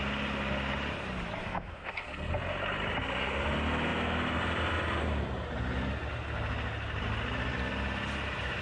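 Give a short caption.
Off-road 4x4's engine revving up and down repeatedly as the vehicle churns through deep mud, its pitch rising and falling with each push.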